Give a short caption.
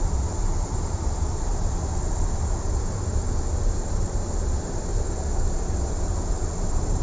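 Steady low rumble and hiss of airflow inside a Boeing 777-200 flight deck while the aircraft is under tow, with the APU running.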